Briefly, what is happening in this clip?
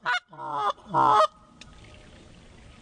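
Canada geese honking.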